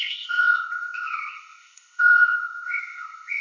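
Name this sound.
owl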